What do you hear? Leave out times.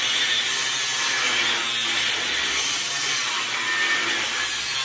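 Hand-held angle grinder working on a steel car frame, a steady scratchy rasp.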